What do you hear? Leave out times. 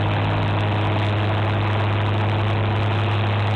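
Motor scooter's engine running steadily at cruising speed: a constant low drone with an even rushing noise over it.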